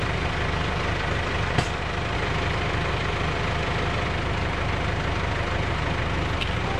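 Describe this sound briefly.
Large farm tractor's diesel engine running steadily at idle.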